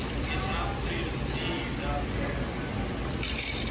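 Restaurant room sound: a steady low hum under faint voices, with a short burst of clicking and clattering near the end.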